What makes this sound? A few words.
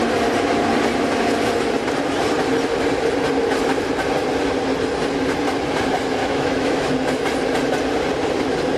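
freight train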